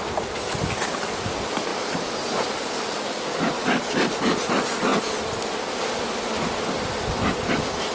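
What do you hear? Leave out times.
Carniolan honey bee colony humming steadily in the opened hive, with scattered sharp knocks and taps as the hive is worked.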